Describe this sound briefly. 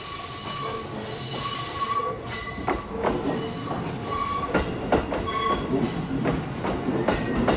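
JR Ome Line electric commuter train passing over a level crossing: wheels clacking over the rail joints with intermittent wheel squeal.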